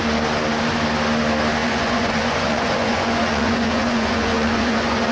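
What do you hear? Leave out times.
Electric fans or blowers running steadily: an even rushing whir with a constant low hum underneath.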